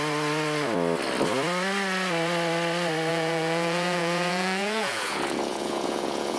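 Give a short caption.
Homelite two-stroke chainsaw cutting through a wild cherry log at full throttle.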